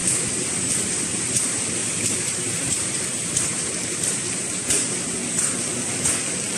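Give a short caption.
Automatic twisted-rope-handle paper bag machine running.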